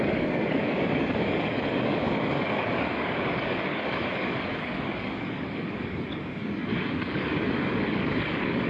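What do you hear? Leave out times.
Heavy shorebreak surf from a large south swell crashing and washing up the sand, a continuous loud rush of water.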